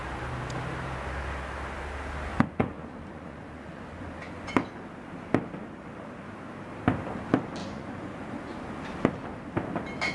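Distant aerial fireworks shells exploding: sharp bangs at irregular intervals of roughly half a second to a second and a half, starting about two and a half seconds in, with brief crackling from the bursts twice.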